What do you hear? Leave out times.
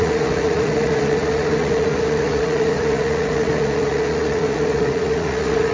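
Tractor engine running as it tows a loaded silage trailer.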